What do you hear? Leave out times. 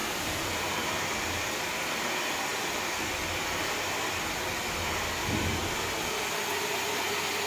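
Handheld hair dryer blowing steadily as short hair is blow-dried: an even rush of air at a constant level.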